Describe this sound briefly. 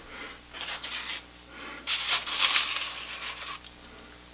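A plastic scraper being dragged through wet Woodland Scenics Smooth-It plaster to spread and level it over a taped model roadway.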